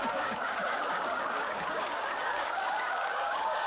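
Studio audience laughing and applauding.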